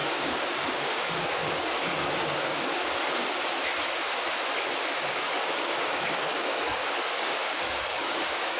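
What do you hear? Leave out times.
Heavy rain pouring down steadily, a dense, even hiss that keeps the same level throughout.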